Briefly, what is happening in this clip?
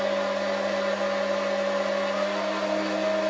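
Foreman TB1835 mini lathe running steadily under a facing cut on an aluminium bar, its motor whining over a steady hum.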